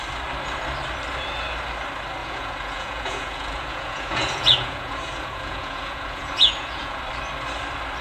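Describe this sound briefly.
House sparrow giving scattered single chirps, about eight in all, over a steady background din of trucks and construction machinery.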